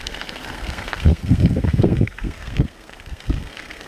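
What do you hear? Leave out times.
Wind buffeting the microphone during a bicycle ride, an uneven low rumble with scattered knocks and rattles from the moving bike.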